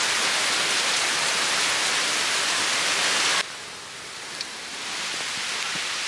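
Heavy rain falling in a dense, steady hiss. About three seconds in it drops suddenly to a softer rain with a few scattered drip ticks.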